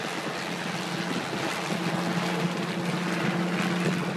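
Light two-bladed helicopter hovering, its engine and rotor making a steady low drone.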